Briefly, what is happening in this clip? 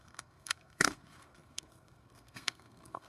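Stiff plastic blister packaging of a credit-card diamond sharpener being handled and opened: scattered sharp crackles and clicks, one or two at a time, with quiet between.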